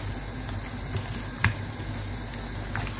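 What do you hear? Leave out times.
Wet squelching of a hand kneading raw chicken breast strips in a yogurt-and-spice marinade in a plastic bowl, with a few sharp clicks.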